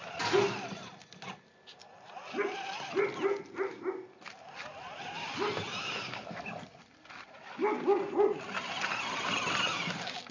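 A dog barking in quick runs of several barks, with short pauses between the runs.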